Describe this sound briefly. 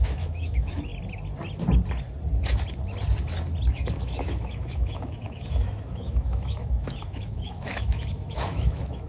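A crowd of Pekin ducklings peeping continually, many short calls overlapping.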